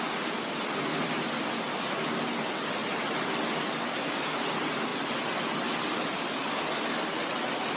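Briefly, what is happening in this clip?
Loud, steady machinery noise of a PET bottle bale-breaking, label-removing and sorting line running: an even rushing din with a faint hum underneath.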